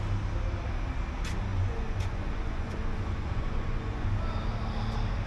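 Diesel engine idling with a steady low rumble; a faint steady hum joins it about one and a half seconds in and stops a couple of seconds later.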